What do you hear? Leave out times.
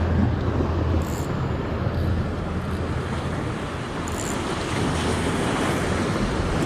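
Sea surf washing steadily onto rocky shore, with wind buffeting the microphone.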